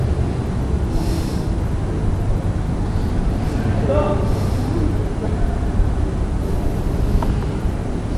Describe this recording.
Sur les hauteur de Mons (BE) entre Sainte Waudru et le beffro, vers 1h du matin, psté sur un bac public.